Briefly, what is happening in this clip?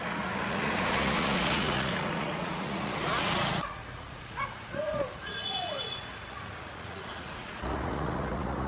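Road traffic close by: motorcycle and truck engines running and passing, with a steady engine drone and tyre noise, broken by abrupt cuts into a series of short clips. One quieter stretch holds a few short high-pitched squeaks.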